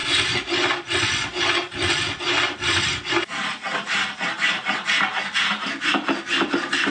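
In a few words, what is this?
spokeshave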